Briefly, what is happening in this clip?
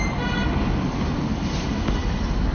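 Car driving on the road: steady low rumble of tyres and engine.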